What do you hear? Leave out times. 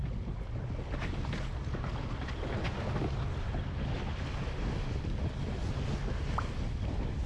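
Fishing boat under way.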